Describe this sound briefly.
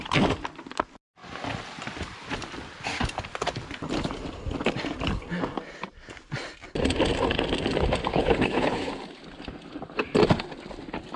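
Mountain bike rattling and clattering over a rocky, loose-stone trail: a dense run of irregular clicks and knocks from tyres on stones, chain and frame. The sound changes abruptly a few times.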